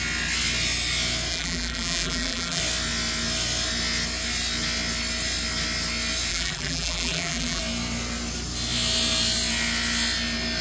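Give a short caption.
Buffing wheel's electric motor running with a faint, steady hum.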